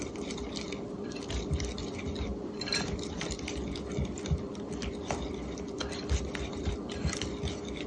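Wire whisk stirring flour into thick, wet banana-bread batter in a glass bowl: faint, irregular soft squishing strokes, with now and then a light tick of the whisk against the glass.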